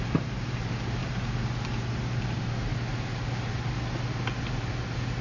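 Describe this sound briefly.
Steady low hum and hiss of background room noise, with a few faint, sharp clicks from a piston and its wrist pin being handled as the pin is lined up with the rod.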